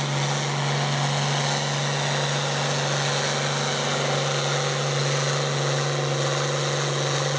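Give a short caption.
International farm tractor's engine pulling a sled under full load.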